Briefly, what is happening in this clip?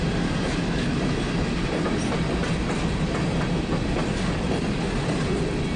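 Empty coal cars of a CSX freight train rolling steadily past, a continuous rumble laced with rapid clicking and clatter from the wheels on the rails.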